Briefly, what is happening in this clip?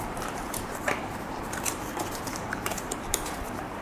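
Packaging being handled while a tripod is unboxed.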